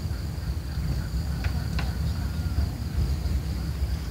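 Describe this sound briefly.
Insects trilling steadily at a high pitch over a low rumble, with a few faint clicks.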